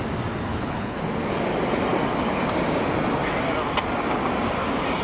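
Steady rushing noise of road traffic passing, with no crossing bell ringing.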